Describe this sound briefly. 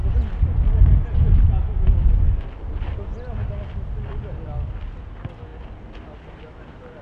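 Futnet (nohejbal) ball being kicked and headed back and forth over the net: scattered sharp, short thuds of foot and head on the ball, with shouted calls from the players.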